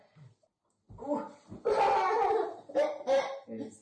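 A young child's loud, excited vocalizing in several bursts without words, starting about a second in after a short pause.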